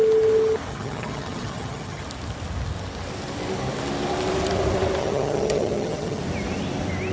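A steady single-pitch telephone-line tone on the recorded 911 call, lasting about a second. Then a low, steady outdoor rumble like distant traffic, swelling a little in the middle.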